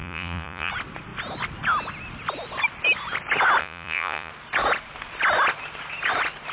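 Osprey calling: a steady series of short, high whistled calls, about two a second, heard through a nest webcam's microphone.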